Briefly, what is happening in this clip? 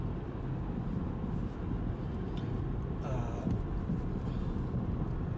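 Steady low rumbling noise.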